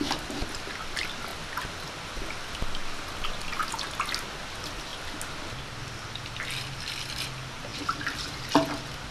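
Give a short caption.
Water splashing and dripping in a clay pot as small anchovies are washed by hand, with irregular sloshes and drips.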